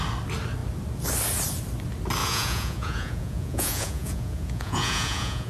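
A man breathing in and out faintly, with a breath about once a second, from the exertion of doing wide-grip push-ups.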